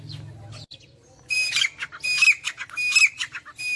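Grey francolin calling: four loud calls in a row, about three-quarters of a second apart, each a ringing note with a harsh edge. Before them a low hum cuts off suddenly about a second in.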